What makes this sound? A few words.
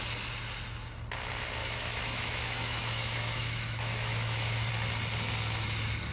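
electric drill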